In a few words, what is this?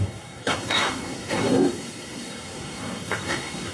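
pan lid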